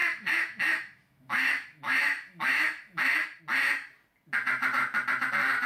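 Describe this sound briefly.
Custom double-reed red eucalyptus duck call blown in loud runs of quacks with short pauses between them.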